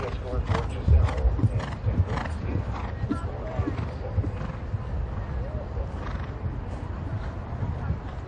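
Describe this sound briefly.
Horse cantering on grass.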